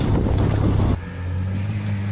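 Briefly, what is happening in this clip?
Homemade off-road buggy's engine running, its note rising and falling with the throttle, broken by abrupt changes a couple of times.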